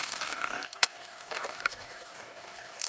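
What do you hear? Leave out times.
Kitchen prep sounds: the clicks and knocks of utensils and a bottle, and a pour of seasoning into beaten egg in a plastic measuring jug for tamagoyaki.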